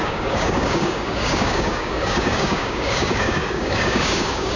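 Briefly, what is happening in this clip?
A freight train of container wagons passing close by, wheels clattering rhythmically over the rail joints.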